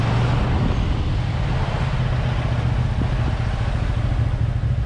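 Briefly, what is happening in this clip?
Honda VT250F Integra's 250 cc V-twin engine running as the motorcycle rides.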